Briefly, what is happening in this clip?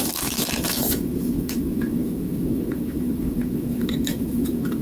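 Off-camera handling of trading cards and their wrappers: scattered rustles, crinkles and light clicks, bunched in a few busier spells, over a low steady hum.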